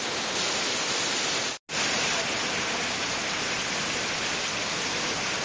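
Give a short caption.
Loud, steady rushing of a waterfall pouring into a stream pool.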